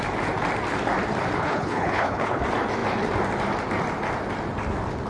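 Audience applauding, a steady crowd of clapping hands that dies away near the end.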